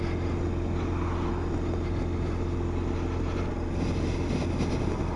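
Motorcycle engine running at a steady road speed while riding, a constant low hum, with wind and road noise.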